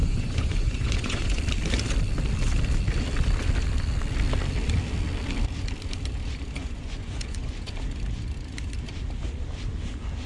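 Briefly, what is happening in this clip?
Rocky Mountain Slayer full-suspension mountain bike descending a dirt singletrack: tyres rolling over dirt, with chain and frame rattling over bumps. Heavy wind rumbles on the camera's microphone.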